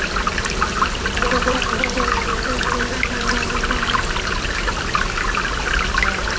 SBG, Salts del Rec de la Tuta - Torrente
Tarde calurosa en el torrente. Varias libélulas sobrevuelan su curso de arriba abajo, produciendo un leve zumbido al cruzar.
St Bartomeu del Grau, Spain, 14 August